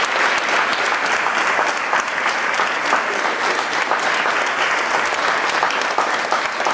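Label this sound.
audience applause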